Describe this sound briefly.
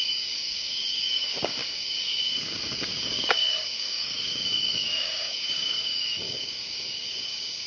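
Steady, high insect chorus droning, with a couple of sharp cracks and short rustles from sticks and branches being laid over a small campfire.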